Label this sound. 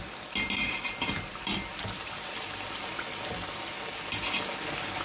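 frying food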